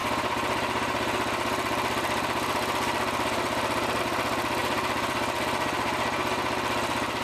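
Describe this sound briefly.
Frontier OS27 portable bandsaw mill running steadily, its small gas engine driving the band blade through a shagbark hickory log.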